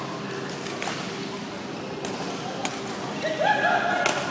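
Badminton rackets striking a shuttlecock: a few sharp, separate hits with the loudest near the end, in an echoing sports hall. A brief squeal comes just before the loudest hit.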